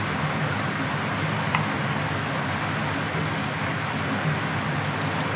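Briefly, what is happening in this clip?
Steady rushing of flowing river water.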